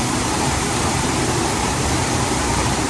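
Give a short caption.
Emme Elle LBAS high-gloss polishing machine running, its polishing head travelling along the table with a steady mechanical hum and rush. Three short high chirps sound over it.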